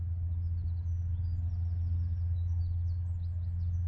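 Single-engine high-wing light aircraft's propeller engine running with a loud, steady drone on its takeoff roll, with small birds chirping over it.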